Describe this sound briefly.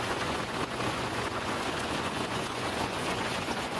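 Heavy rain pouring steadily onto a wet paved street, a dense, even hiss of drops that neither builds nor breaks off.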